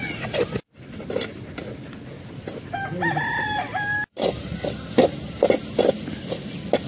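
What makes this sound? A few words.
rooster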